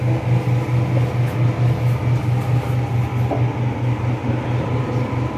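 Ventilation machinery humming: a low, steady drone with a fast throb, about five pulses a second.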